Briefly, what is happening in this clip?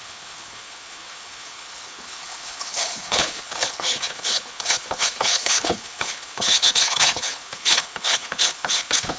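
Charcoal stick scratching and rubbing on a paper sketchbook page in quick, rapid strokes.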